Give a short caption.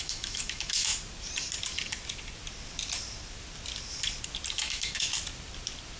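Typing on a computer keyboard: quick runs of keystrokes in bursts, with short pauses between them.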